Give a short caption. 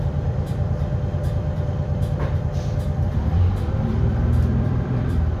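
Detroit Diesel 6V71N two-stroke diesel engine of a 1982 GM New Look bus running, heard inside the passenger cabin.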